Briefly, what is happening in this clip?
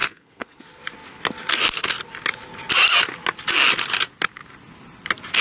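DeWalt XR cordless drill boring a tap hole into a birch trunk.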